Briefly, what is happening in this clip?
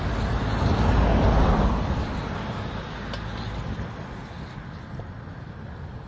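Road traffic passing close by.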